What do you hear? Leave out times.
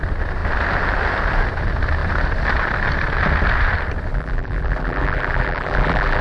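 Rushing wind on the microphone of a camera mounted on a hang glider in flight, a steady low rumble with a hiss that swells and eases as the airspeed changes.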